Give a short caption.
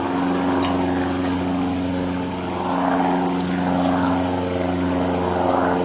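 Water from a tap running through a long garden hose and pouring out of its open end onto grass.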